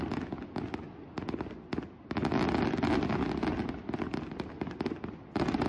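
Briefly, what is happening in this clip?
Daytime fireworks.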